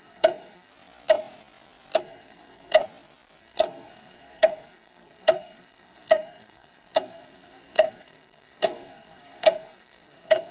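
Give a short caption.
A clock ticking.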